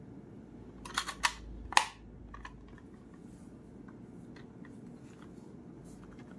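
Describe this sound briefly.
Handling noise from a Kenwood DPC-X602 portable CD player turned over in the hands.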